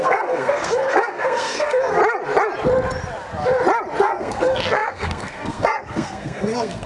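Vizsla yelping and whining over and over, in high cries that rise and fall, about two a second.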